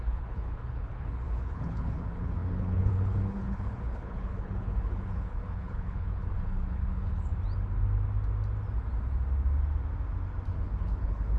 all the mornings of the ... - feb 11 2013 mon
Maribor, Slovenia, 11 February 2013, 08:33